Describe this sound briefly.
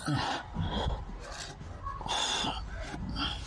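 Irregular breathy puffs and gasps from someone breathing hard while working by hand.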